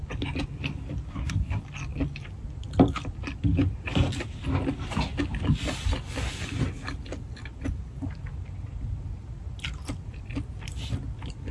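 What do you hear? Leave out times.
Close-miked chewing and biting of seafood-boil shrimp and mussels.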